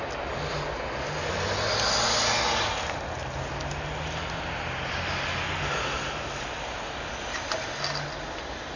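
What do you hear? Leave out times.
A motor vehicle engine running with a steady low hum.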